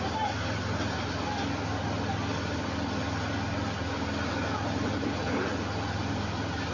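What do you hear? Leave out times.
Fire truck engine running steadily to drive its water pump while a hose sprays, a constant low drone, with the voices of a crowd of onlookers.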